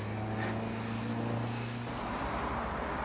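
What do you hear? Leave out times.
Small steam tank locomotive drifting slowly towards the listener.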